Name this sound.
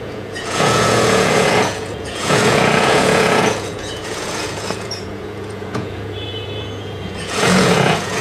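sewing machine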